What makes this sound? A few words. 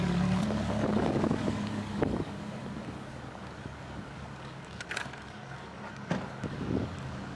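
car engine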